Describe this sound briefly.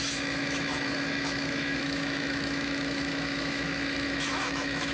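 Vacuum pump running steadily, pulling a vacuum on a reach-in cooler's refrigeration circuit through the gauge hoses and a valve core removal tool.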